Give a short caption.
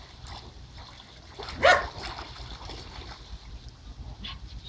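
Light water splashing as a snorkeler swims in a small inflatable pool, with wind rumbling on the microphone.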